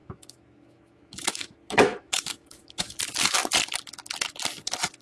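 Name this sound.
card pack wrapper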